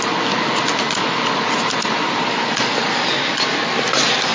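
Sharp, irregular clicks, about nine of them, from the sight adjustment knob of an airsoft M4 carbine being turned and the plastic-and-metal gun being handled.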